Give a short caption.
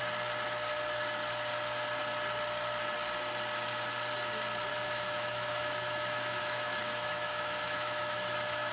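A shop power tool running steadily with a constant hum and whine.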